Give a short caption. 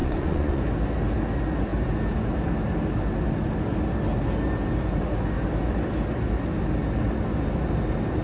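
Airbus A320 cabin noise on final approach, a steady rumble with a low hum.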